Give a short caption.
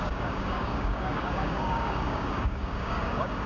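Fire engine's diesel engine running steadily close by, amid general traffic noise and background voices.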